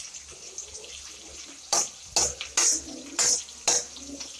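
Chopped onion sizzling in hot oil in a kadhai, a steady hiss. About two seconds in, a metal ladle scrapes through it five times, roughly one stroke every half second.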